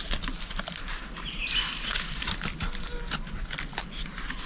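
Scattered light crackles and snaps of hands picking wild log mushrooms from a fallen log among dry leaf litter, with a faint short chirp about one and a half seconds in.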